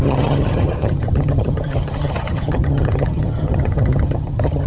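Wind rumbling steadily on the microphone, with scattered light clicks and knocks throughout.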